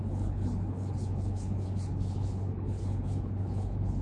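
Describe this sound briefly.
Cream being rubbed into the back of a hand, skin on skin.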